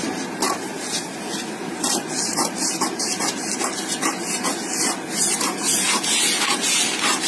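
Scissors cutting paper: a run of crisp snips with paper rustling. The snips are spaced out at first and come closer together in the second half.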